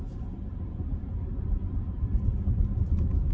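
Steady low rumble of a car on the move, heard from inside the cabin: road and engine noise with no sudden events.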